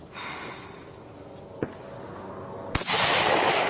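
A precision rifle fires once about three seconds in: a sharp crack followed by about a second of loud noise. A single sharp click comes about a second earlier.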